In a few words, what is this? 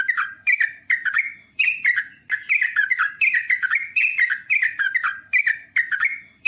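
bulbul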